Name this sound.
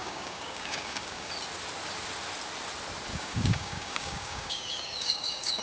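bird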